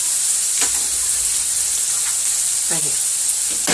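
Chopped onions sizzling gently in a frying pan, a steady high hiss, with flour just added. Near the end a quick run of sharp knocks, a spoon tapped against the pan.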